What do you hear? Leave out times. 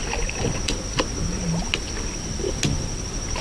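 About five light, sharp clicks and knocks, spaced irregularly, from handling gear on a plastic sit-on-top fishing kayak, over a thin steady high whine.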